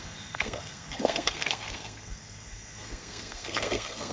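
A hooked tarpon splashing and thrashing at the water's surface as it is played on an ultralight spinning rod, a scatter of sharp splashes. Near the end a short wordless vocal exclamation is the loudest sound.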